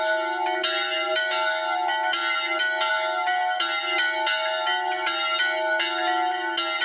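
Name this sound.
church bell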